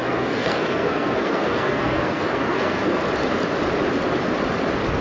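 Steady rush of flowing creek water mixed with wind buffeting the microphone.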